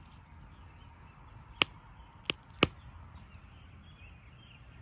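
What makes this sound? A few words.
campfire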